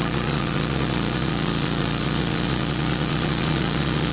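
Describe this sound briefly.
Generac MegaForce 6500 portable generator's engine running at a steady governed speed under the load of an electric garage heater, an even hum that holds the same pitch throughout.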